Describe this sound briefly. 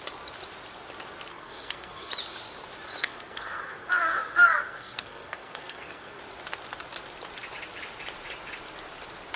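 Steady rain falling onto a puddle and wet stone paving, with scattered drips. Over it a bird calls in short groups of two or three calls.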